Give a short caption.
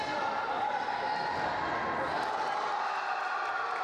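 Futsal play in a reverberant sports hall.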